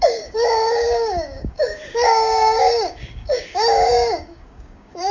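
A baby crying: three wailing sobs with short breaths between, and another wail starting near the end.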